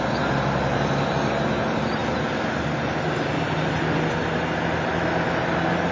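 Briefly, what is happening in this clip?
Steady outdoor noise hiss.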